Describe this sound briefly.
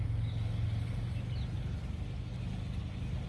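Low steady engine hum that swells and eases a few times.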